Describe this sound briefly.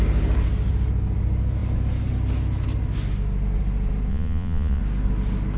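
Diesel engine idling steadily, a deep even hum.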